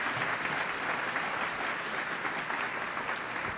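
Large auditorium audience applauding, an even patter of many hands that eases slightly toward the end. Near the end come a couple of low thumps as the microphone on its stand is handled.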